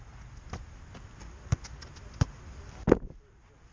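A soccer ball being kicked and caught, heard as about four short, sharp thuds, the loudest two about two and a half and three seconds in.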